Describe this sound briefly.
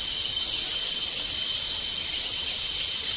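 Steady, high-pitched chorus of forest insects, an unbroken drone that holds the same level throughout.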